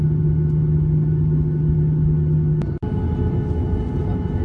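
Cabin noise of a Boeing 737-800 taxiing: the CFM56-7B jet engines and airframe give a steady, loud hum with a low drone. A little over two seconds in, it cuts out for an instant and comes back with a different, higher-pitched hum.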